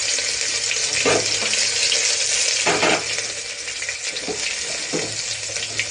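Chopped garlic and ginger sizzling in hot mustard oil with cumin seeds in a pressure cooker pan, with a few sharp crackles, the loudest about two and a half seconds in, after which the sizzle eases a little.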